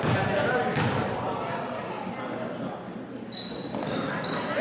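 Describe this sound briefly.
A basketball bouncing on a hardwood gym floor a few times, with voices echoing in the hall.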